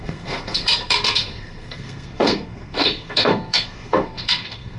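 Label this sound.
brake caliper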